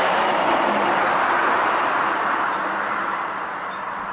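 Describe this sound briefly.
A car or other road vehicle passing by.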